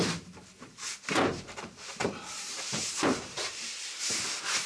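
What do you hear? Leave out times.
A large plywood wall panel being handled and pushed into place against a narrowboat's cabin side: repeated wooden knocks and bumps, with scrapes of board against the battens and frame.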